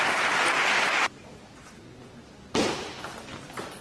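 Crowd applauding in a large sports hall, cut off abruptly about a second in. After a quiet gap comes a single sudden loud thump, then a few sharp clicks of a table tennis ball on bat and table near the end as a rally begins.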